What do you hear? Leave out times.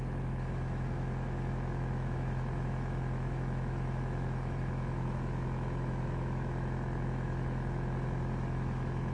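A sailboat's auxiliary engine running steadily as the boat motors through a harbor channel, a constant low hum with no change in speed.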